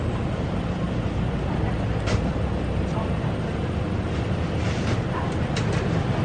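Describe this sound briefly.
Street traffic.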